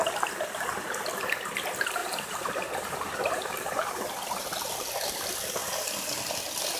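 Shallow forest stream running over stones and leaves right by the microphone, babbling and gurgling. Its sound becomes a steadier rush in the second half.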